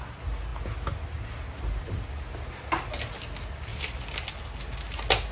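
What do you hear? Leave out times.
Coarse salt sprinkled by hand over whole fish in a metal pot: irregular light crackles and ticks of falling grains.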